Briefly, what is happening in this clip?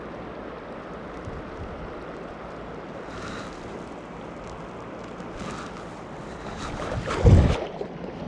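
Steady rushing of a shallow river running over stones around the wading angler.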